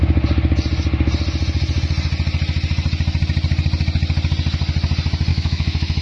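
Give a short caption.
Engine-driven homemade circular sawmill running steadily, its large blade ripping lengthwise through a jowar (Senna siamea) log in three long cuts, with short stretches between where only the engine and free-spinning blade are heard while the log is repositioned.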